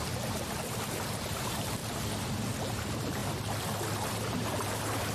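Ocean waves and surf as a loud, continuous rush with no separate breakers standing out, over a steady low hum.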